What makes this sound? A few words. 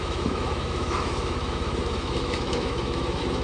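motor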